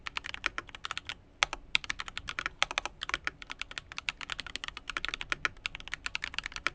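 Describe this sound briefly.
Typing on a KBDFans KBD75 V3.1 mechanical keyboard with lubed Everglide Dark Jade tactile switches, a brass plate and PBT cherry-profile keycaps: a steady stream of keystrokes.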